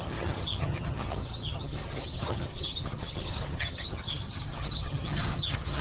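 Small bird chirping over and over, short falling chirps a few times a second, with a few soft low thumps.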